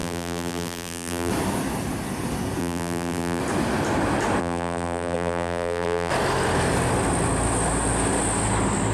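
Large tour buses driving past close by: engine and tyre noise that swells, eases around two and a half seconds in, and swells again as the next bus approaches.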